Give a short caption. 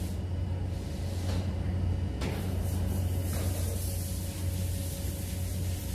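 Steady industrial noise of a screw-plating factory: a constant loud hiss over a low hum of running machinery and ventilation.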